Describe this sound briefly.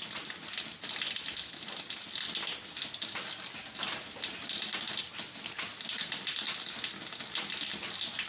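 Water from a spout pouring and splashing into a full tub of water: a steady, dense patter of small splashes.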